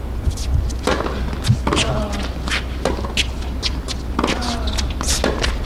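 Tennis ball bounced a few times on the hard court before a serve. About four and a half seconds in comes the sharp crack of the racket striking the serve, and a second later the louder crack of the return, with faint crowd voices.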